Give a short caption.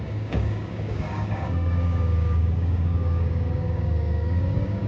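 Case 621G wheel loader's diesel engine running and revving as it works, with several sharp clanks from the bucket.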